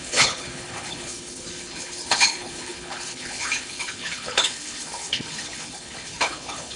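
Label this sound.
dishes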